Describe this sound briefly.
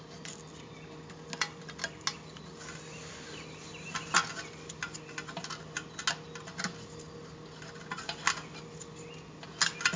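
Hands picking and scraping an old gasket off the carburetor mounting face of a Briggs & Stratton Classic lawnmower fuel tank.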